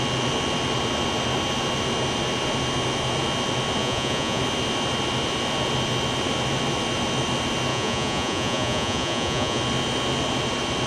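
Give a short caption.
Steady machinery noise with a constant high-pitched whine over it.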